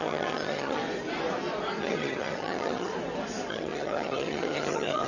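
Several people talking at once in a steady chatter, with no single voice standing out.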